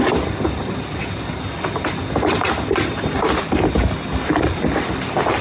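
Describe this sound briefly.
Kittens' paws scrabbling and tapping on a corrugated cardboard scratcher and carpet as they play: irregular soft scuffs and light thumps in small clusters.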